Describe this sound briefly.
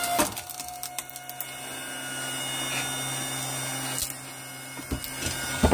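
Firewood being handled.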